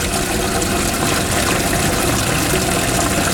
Soundscapes > Nature
A recording of water flowing through a stream in a park.
recording, ambience, water, stream, flowing, field, Re